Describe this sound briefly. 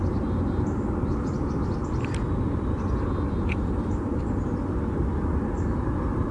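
Steady low outdoor rumble.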